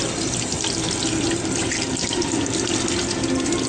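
Kitchen faucet running steadily into a stainless steel sink while a hand is rinsed under the stream: a constant rush of water with splashing.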